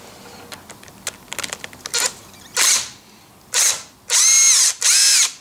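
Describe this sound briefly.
Power drill with a socket on a long extension, spinning out the bolts of a diesel engine's stop cover plate. It runs in repeated short whining bursts with pauses between, the pitch rising and falling as the motor speeds up and slows.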